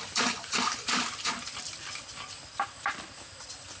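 Leafy vegetable stems rustling as they are pushed down by hand into a clay jar, a few short swishes in quick succession, then two sharp knocks in quick succession about three seconds in.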